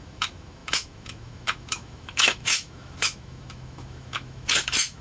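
Smith & Wesson SD9VE pistol being dry-fired and reset over and over: about a dozen sharp metallic clicks, several in close pairs. The trigger reset feels weird with a Glock 17 barrel and the SD recoil spring fitted.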